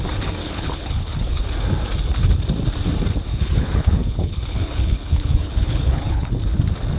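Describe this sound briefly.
Wind buffeting an action camera's microphone during a mountain bike descent at speed, a steady low rumble. Many small knocks and rattles come from the bike running over a rough dirt trail.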